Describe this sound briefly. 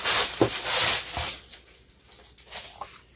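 Sheets of scrapbook paper rustling and sliding as they are pulled out of a box and laid on a table.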